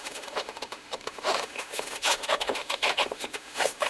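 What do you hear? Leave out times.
Terry-cloth towel rubbing over the wooden handle of an 1860s Disston hand saw.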